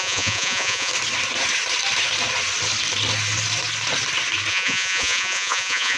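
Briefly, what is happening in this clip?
Raw chicken pieces sizzling in hot oil with fried onions in a pot, being sautéed and stirred with a spatula.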